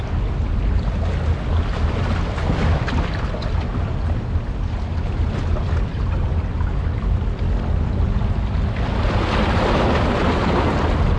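Wind blowing on the microphone over a steady low rumble, with a louder rush of wind and water noise about nine seconds in.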